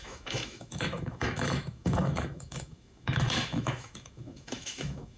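Metal zipper pulls of a hardside suitcase rattling and clicking against its TSA combination lock as they are lifted out and pushed back into the lock slot: a string of irregular clicks, the loudest about a second in and again about three seconds in.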